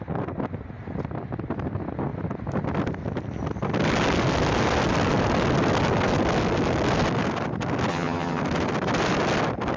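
Wind buffeting a phone's microphone, a rumbling rush that turns suddenly louder and fuller about four seconds in.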